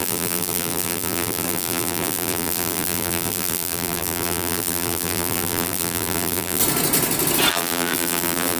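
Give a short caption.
Diesel engine of a KTM Class 29 diesel-electric locomotive idling steadily with a low drone.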